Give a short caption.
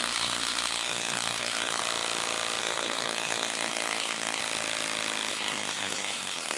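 Milwaukee M18 Fuel Stubby 1/2-inch cordless impact wrench hammering continuously in reverse, backing a lag screw out of a wooden stump.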